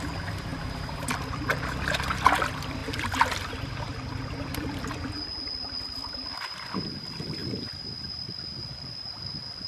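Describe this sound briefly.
Shallow stream running over rocks, with bouts of splashing as hands wash tomatoes in the current.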